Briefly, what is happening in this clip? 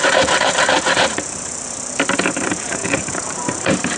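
Onions being grated on a metal box grater.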